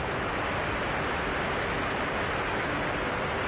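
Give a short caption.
Whitewater river rapids rushing: a loud, steady wash of water noise.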